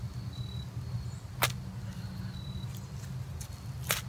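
Three short, sharp scrapes of a tiny ferrocerium rod struck down against a scraper, throwing sparks at cotton-ball tinder, spaced about one and a half to two and a half seconds apart.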